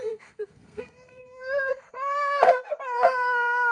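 A high-pitched voice wailing and crying: short broken cries, then a long held wail through the second half.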